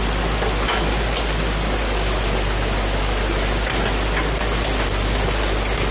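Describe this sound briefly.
Water rushing through a breach in a beaver dam, a steady churning rush.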